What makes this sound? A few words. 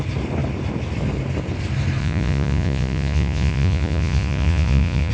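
car engine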